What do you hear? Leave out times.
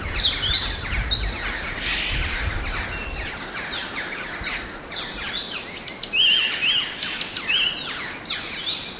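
Forest birds calling: many short chirps and whistles overlapping.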